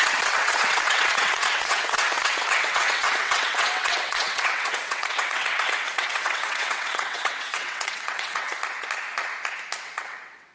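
Audience applauding and clapping, many separate claps, thinning and fading out near the end.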